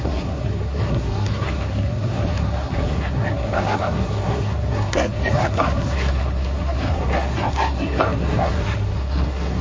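Loud wind buffeting the microphone over a speedboat running fast across the sea. From about three and a half seconds in, voices yell and squeal over it, and again near the end.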